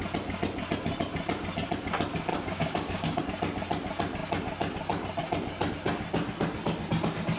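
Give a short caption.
1949 Fairmont two-cycle single-cylinder railway engine running steadily, firing with an even, rapid beat of sharp exhaust pops.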